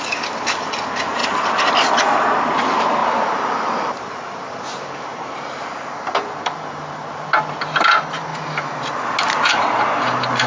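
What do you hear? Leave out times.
Sharp metallic clinks and knocks of hand tools and a Tesla Model S lower control arm being handled and fitted into the suspension, in two clusters with a softer stretch of hiss between them.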